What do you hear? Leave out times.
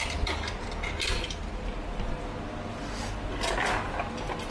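Tools and metal parts clinking and knocking irregularly as a motorcycle is reassembled by hand.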